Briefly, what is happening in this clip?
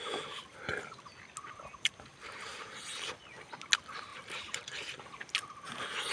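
Eating sounds of rice and chicken eaten by hand: wet chewing and lip-smacking with many sharp mouth clicks, and fingers scraping rice on a banana leaf.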